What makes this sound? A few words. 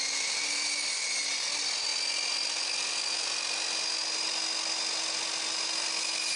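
power tool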